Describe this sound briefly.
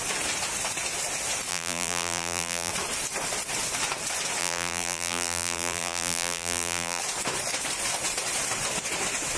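Hailstorm: hail and heavy rain pelting down steadily, a dense hiss of many small impacts.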